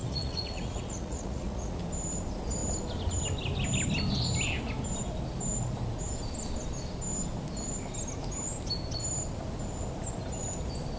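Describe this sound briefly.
Birds chirping: a string of short, high chirps, with louder falling calls several times, over a steady low background noise.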